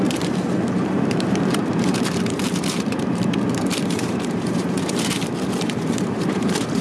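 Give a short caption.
Clear plastic food wrapper crinkling and crackling in the hand, many small crackles, over the steady rush of an Airbus A380 cabin in flight.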